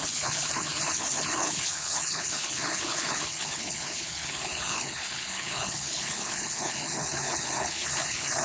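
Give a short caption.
Garden-hose spray nozzle blasting a jet of water into a plastic bucket of gravel, a steady rushing and splashing as the water washes out the remaining dog waste.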